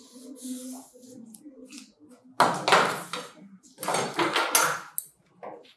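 A felt-tip marker scratches faintly along a ruler on pattern paper. Then come two loud spells of paper rustling, about two and a half and four seconds in, as the cut pattern sheets are handled and shifted.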